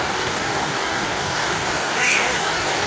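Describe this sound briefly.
Small sea waves breaking and washing up a sandy beach, a steady wash.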